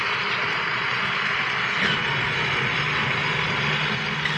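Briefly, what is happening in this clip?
Two battery-powered Tumble Buggy toy cars running together, their small electric motors and gears whirring steadily: one runs on two C cells, the slower one on a single C cell.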